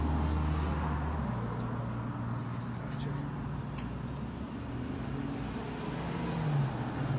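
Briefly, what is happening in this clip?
Street traffic.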